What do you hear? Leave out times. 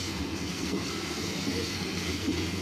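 DVG NF4 low-floor tram running past close by and moving away on its rails. It makes a steady low hum with some clicking from the wheels early on, and fades gradually as it goes.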